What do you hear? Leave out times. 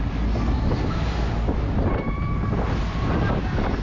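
Steady wind rumble on the microphone over water rushing past the hull of a boat under way.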